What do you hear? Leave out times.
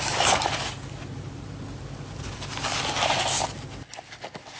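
Cardboard packaging handled and slid apart by gloved hands, with irregular rustling, scraping and crinkling of the wrapping: a boxed computer mouse being unpacked.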